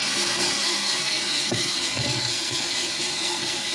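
Prusa CW1 wash station running its wash cycle: the spinning part in the steel tank swirls isopropyl alcohol into a whirlpool, a steady whir with swishing liquid. A sharp knock about 1.5 s in, and a few lighter ones after it.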